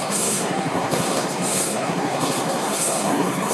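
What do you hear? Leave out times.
Automatic band-saw blade sharpener running, its grinding wheel biting one tooth at a time.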